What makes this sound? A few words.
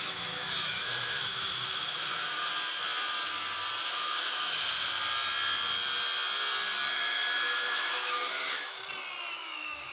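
circular saw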